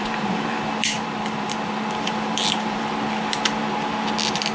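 Cured resin 3D-print supports snapping off under gloved fingers: one sharp snap about a second in, then a few faint clicks and crackles as the part is twisted, over a faint steady hum.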